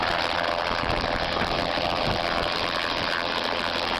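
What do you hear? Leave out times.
TH-57B Sea Ranger helicopter (Navy Bell 206 JetRanger) hovering close by during power checks: its Allison turboshaft engine and rotor run loud and steady, with a steady low hum and a hiss.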